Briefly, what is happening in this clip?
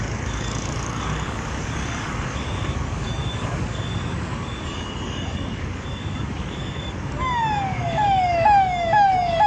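Steady street din.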